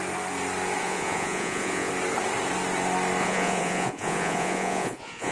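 Powered backpack disinfectant sprayer running steadily, its motor humming under the hiss of the mist from the lance. The hum dips briefly twice near the end.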